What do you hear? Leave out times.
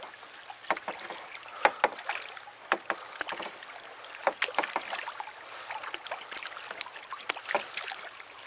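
Tandem kayak paddling on calm water: double-bladed paddles dip and splash at irregular strokes, over a steady high hiss.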